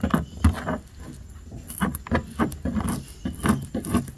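Irregular short scrapes, rubs and light knocks of hands and a small blade wiping and scraping excess silicone sealant off the plastic kayak hull around the hatch rim.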